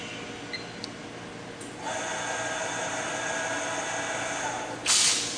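Seam welder's torch-carriage drive motor running with a steady whine as the carriage travels along the seam, starting about one and a half seconds in after the start button is pressed. The whine stops about four and a half seconds in, followed by a short loud burst of noise and a weaker one just after.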